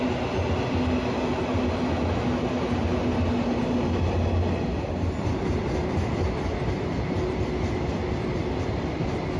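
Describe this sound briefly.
Train running on steel rails, a steady sound of wheels and running gear.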